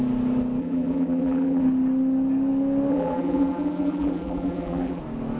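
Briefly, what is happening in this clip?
V8 Supercar's V8 engine heard from inside the cockpit, pulling hard with its note rising.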